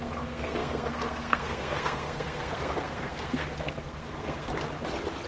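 Sailboat underway at sea: water rushing and sloshing along the hull over a steady low drone, with scattered small clicks and creaks.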